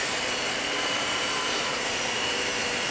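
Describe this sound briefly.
Portable jobsite table saw running and ripping a bevel along the long edge of solid-wood boards: the steady whine of the blade mixed with the rasp of the cut.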